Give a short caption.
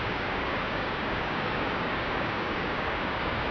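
Steady loud rush of propeller and wind noise from a radio-controlled Maule model airplane flying under power, heard from a camera on its nose, with a faint steady hum from the motor underneath.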